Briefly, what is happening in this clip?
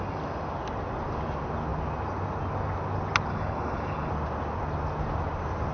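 Crows cawing now and then over a steady outdoor background with a low hum and faint high bird chirps. Three sharp clicks stand out along the way.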